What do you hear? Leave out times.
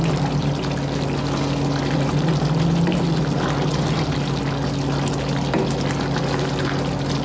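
A pot of sweet potato leaves in sauce simmering and bubbling, stirred with a wooden spoon that gives small scattered knocks against the pot, over a steady low hum.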